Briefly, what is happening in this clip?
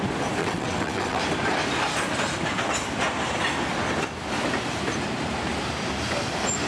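Freight train covered hopper cars rolling past, their steel wheels on the rails making a steady, loud rush of noise with scattered clicks.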